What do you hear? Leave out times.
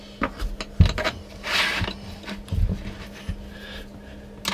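Hands and tools working on a Sealand RV toilet's base and back fittings: irregular clicks, taps and knocks of parts being handled.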